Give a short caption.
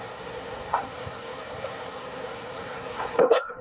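A metal ladle scraping and clinking against an aluminium pot and a bowl as curry is ladled out, with a few sharp clinks and short scrapes over a steady low hiss.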